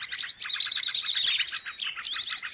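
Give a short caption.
A dense chorus of many small songbirds calling at once: overlapping chirps, falling whistled notes and rapid buzzy trills with no pause. It is a mixed 'noisy birds' recording of the kind played to lure wild birds in for catching.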